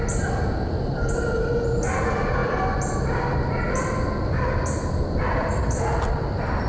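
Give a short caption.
Distant pack of hunting hounds baying and bawling on a trail, several drawn-out voices at different pitches overlapping and breaking off, over a steady high pulsing.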